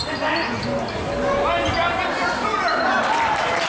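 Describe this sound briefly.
A basketball bouncing on a hardwood gym court, with players' sneakers and running under a crowd's voices and shouts.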